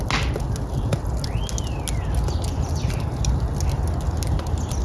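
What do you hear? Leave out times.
Wood logs burning in an open brick fireplace.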